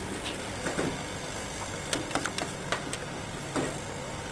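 Metal ladle clinking and scraping against a stainless steel pot as sweet corn kernels are stirred and scooped: a handful of short sharp clinks, several close together about two seconds in. A steady low hum runs underneath.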